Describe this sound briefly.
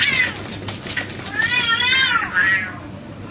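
Two domestic cats fighting, yowling in wavering cries.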